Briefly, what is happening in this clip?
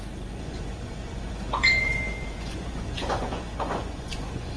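Tableware and mouth sounds of someone eating by hand at a table.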